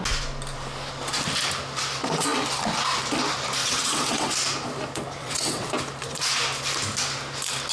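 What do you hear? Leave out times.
Irregular metallic clinks, rattles and knocks as a steel bandsaw blade is uncoiled and handled around the saw's cabinet and table.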